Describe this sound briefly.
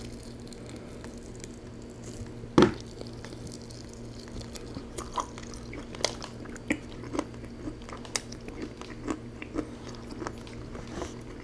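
Close-miked eating of rotisserie chicken: chewing and wet mouth smacks while gnawing meat off the bone.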